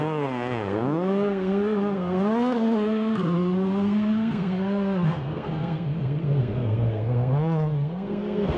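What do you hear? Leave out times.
Rally cars' engines revving hard and dropping off again and again, pitch rising and falling as they brake, change gear and accelerate through corners, one car after another.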